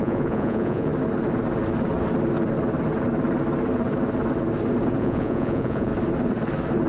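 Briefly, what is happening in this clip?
Helicopter hovering close overhead: its rotor and engine run loudly and steadily, the pitch holding even throughout.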